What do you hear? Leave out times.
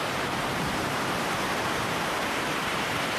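Steady sound of surf breaking and washing up a sandy beach, with some wind.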